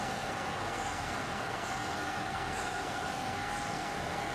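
Steady running noise of mask-making machinery in a factory: a constant hum with a short high hiss repeating about once a second, like a production line cycling.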